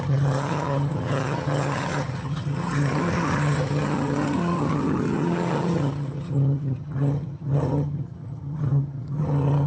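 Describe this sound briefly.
Off-road racing trophy truck engine revving hard, its pitch rising and falling in quick repeated swells as the throttle is worked on a rough dirt climb.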